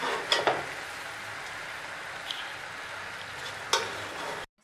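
A metal spoon stirring and scraping through cooked biryani rice in a large aluminium pot: a steady rustling hiss with a few sharp clinks of spoon on pot. It cuts off abruptly near the end.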